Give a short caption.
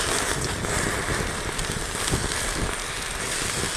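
Beef sizzling as it cooks over a fire: a steady hiss full of small crackles, with a few sharp pops.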